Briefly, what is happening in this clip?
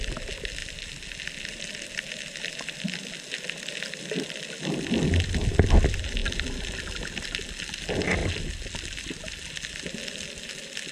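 Underwater sound heard through a camera housing.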